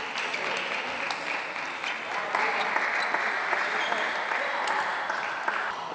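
Spectators applauding steadily in an indoor hall as a table tennis game is won, with voices mixed in.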